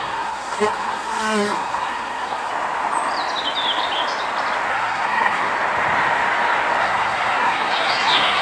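Outdoor ambience beside an empty railway line: a steady hiss, with short bird chirps about three seconds in and again near the end.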